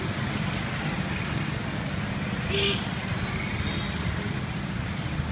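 Steady low rumble of street traffic, with a brief hiss just under three seconds in.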